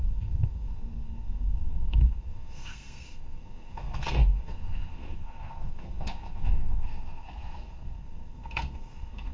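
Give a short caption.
Handling noise as a relay-computer circuit board and a paper program sheet are shifted about on a wooden table: low bumping, several sharp knocks and clicks, and two short hissy scrapes.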